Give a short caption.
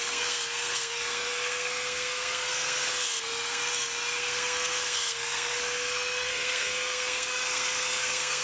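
Angle grinder with a flap disc grinding water buffalo horn, its motor pitch dipping briefly under load.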